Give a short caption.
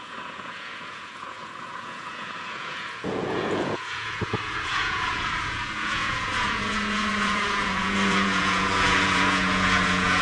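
HC-144 Ocean Sentry twin-turboprop aircraft flying past, its two General Electric CT7 turboprops and propellers droning steadily and growing louder as it comes overhead.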